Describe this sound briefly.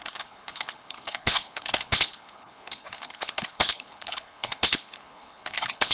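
Typing on a backlit computer keyboard: quick runs of key clicks broken by short pauses, with a few single louder keystrokes.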